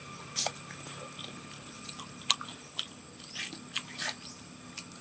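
A baby long-tailed macaque chewing and biting food, heard as a scatter of short, sharp crunches a few times a second or less.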